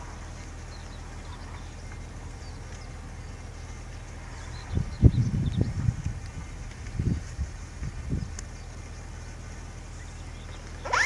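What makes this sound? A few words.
drone motor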